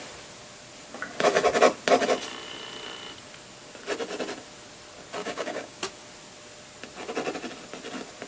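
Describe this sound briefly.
Fountain pen nib scratching across watercolor paper as a small bird is drawn.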